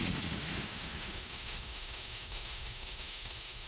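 Steady rushing noise with a pulsing low rumble and strong hiss.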